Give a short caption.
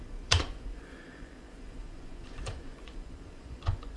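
Typing on a computer keyboard: irregular keystrokes with short pauses between them.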